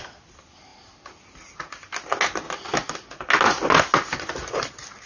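The cardboard door of a Kinder chocolate advent calendar being pushed in and torn open, with crinkling and tearing. It starts about two seconds in and is loudest around four seconds in.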